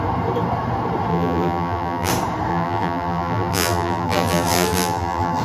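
Train-driving simulator playing the running sound of an electric train, a steady rumble, with several short air hisses from about two seconds in as the train slows under braking.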